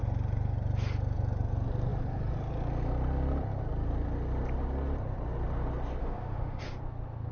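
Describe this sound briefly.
Motorcycle engine running steadily while riding, its note shifting a little with the throttle.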